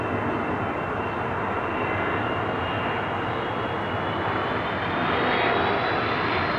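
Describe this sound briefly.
Airbus A330 airliner on approach with its landing gear down, jet engine noise growing louder as it comes in low overhead.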